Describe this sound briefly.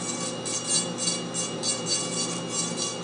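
Rotary carving handpiece running with a steady whine, its bur grinding into musk ox horn.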